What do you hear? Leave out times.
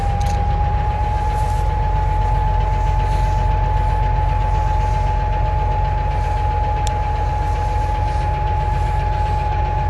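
Freight wagon wheels clack over rail joints a few times.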